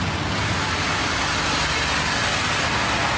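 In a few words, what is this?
road traffic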